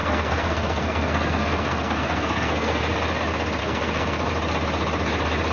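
Swaraj 855 FE tractor's three-cylinder diesel engine idling steadily.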